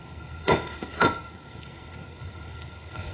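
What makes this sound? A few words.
banana leaf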